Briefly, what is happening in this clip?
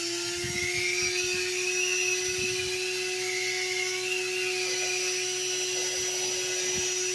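Small rotary tool running steadily with a green abrasive bristle brush spinning against an opal, sanding and shaping the stone. A steady motor hum with a higher whine, and a wavering scratchy band as the bristles work the stone.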